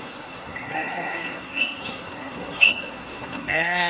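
Goats in a herd bleating: two wavering bleats, a short one about a second in and a longer, louder one near the end, with a few short high chirps between.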